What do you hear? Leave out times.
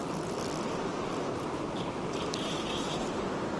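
Steady rush of a river running over a rocky rapid.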